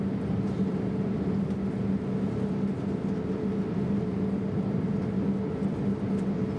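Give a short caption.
Steady in-flight cabin noise of a Boeing 787-8 Dreamliner: a constant rush of engine and airflow with a low steady hum underneath.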